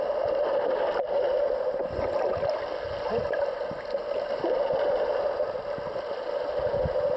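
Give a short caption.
Water rushing and gurgling, heard from a camera held underwater.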